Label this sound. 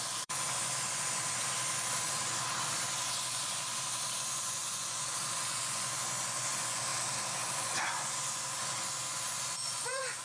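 machinery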